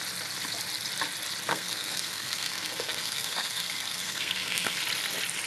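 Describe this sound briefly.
Chicken drumsticks and thighs frying in oil in a pan, the fat rendering out of the skin: a steady sizzle with a few sharp pops.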